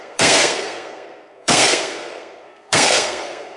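AK-47 rifle (7.62×39 mm) fired in single shots: four shots about a second apart, each cracking sharply and then dying away over about a second.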